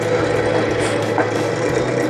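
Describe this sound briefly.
Benchtop drill press running, its bit boring holes into plywood.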